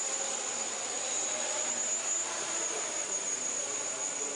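Flyduspider hexacopter's six electric motors and propellers whirring steadily in flight, with a thin high whine running through it.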